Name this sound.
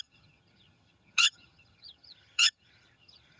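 lapwing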